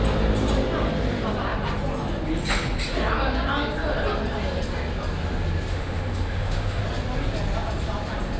廟口牛肉麵, Xihu Township - In the beef noodle shop
In the beef noodle shop, Traffic sound